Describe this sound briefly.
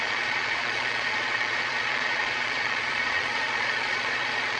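Steady static hiss from a Tram Titan II CB base radio's speaker on an open channel with no one transmitting, with a low steady hum under it.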